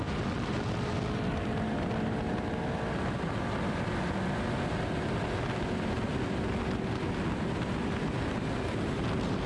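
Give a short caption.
Open-wheel formula race car's engine running under way on track.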